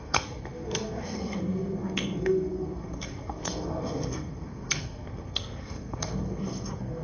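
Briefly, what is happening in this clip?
Close eating sounds of puffed rice being eaten by hand.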